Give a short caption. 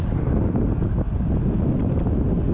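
Wind buffeting an action camera's microphone.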